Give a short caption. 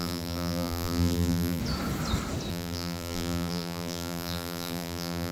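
Songbirds calling outdoors: a quick high trill.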